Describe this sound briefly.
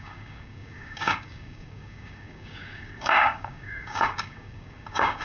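Kitchen knife chopping green bell pepper (capsicum) into cubes on a wooden cutting board: five separate strokes, spaced irregularly.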